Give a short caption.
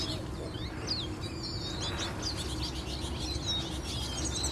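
Many small birds chirping and twittering at once in a dense, continuous chorus.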